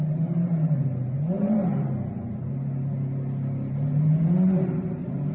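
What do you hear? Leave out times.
Lamborghini supercar engines revving again and again.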